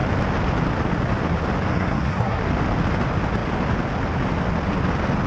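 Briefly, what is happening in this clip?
Light high-wing airplane in level flight: the steady drone of its engine and propeller mixed with rushing air.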